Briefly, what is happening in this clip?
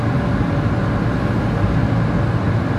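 TRA EMU500 electric multiple unit standing at the platform with a steady low hum.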